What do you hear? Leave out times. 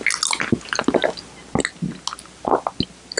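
Close-miked chewing of a fried chicken and fries meal by two people.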